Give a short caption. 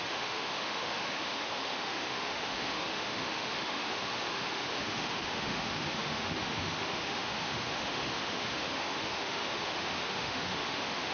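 A night-time rain shower falling steadily: an even hiss that holds unchanged throughout.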